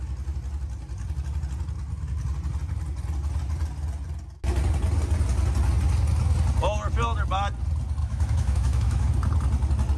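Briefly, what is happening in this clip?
A car engine idling with a deep, steady rumble.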